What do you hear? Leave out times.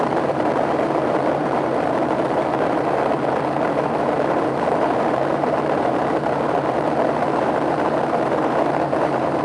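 Steady cabin noise of a Boeing 737-700 in flight, heard from a window seat beside the wing: the hum of its CFM56-7B turbofan engine blended with the rush of air past the fuselage, unchanging throughout.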